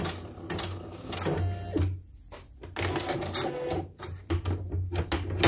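CNY portable embroidery machine stitching in short, uneven runs of needle clicks with brief pauses, working through the last stitches of a design. The machine is running again after a repair for a total power-dead fault.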